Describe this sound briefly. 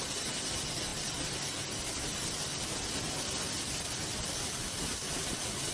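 Harrier jump jet's Pegasus vectored-thrust turbofan running at high power on the deck for a vertical takeoff.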